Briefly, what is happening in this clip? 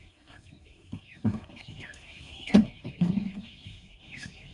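A flock of six-week-old Kuroiler chicks peeping nonstop, many short falling peeps overlapping.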